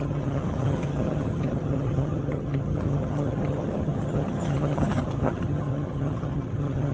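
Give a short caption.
Strong wind of about 35 knots buffeting the microphone on a sailboat's deck, a steady low rumble mixed with the rush of a rough, breaking sea.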